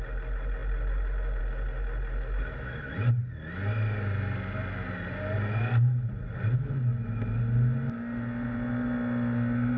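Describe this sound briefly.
Kawasaki ZX-6R inline-four motorcycle engine running at low speed and idling, with a few short throttle blips.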